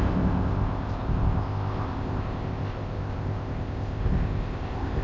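Steady city-street traffic noise: motor vehicles passing on a busy downtown street, an even, low-pitched rumble.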